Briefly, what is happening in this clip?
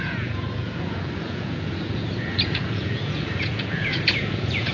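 Outdoor birdsong: small birds chirping on and off and a crow cawing, over a steady low background rumble.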